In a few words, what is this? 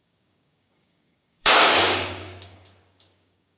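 pistol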